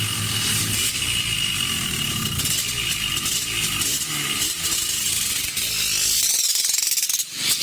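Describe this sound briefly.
Yamaha RX-King's two-stroke single-cylinder engine running.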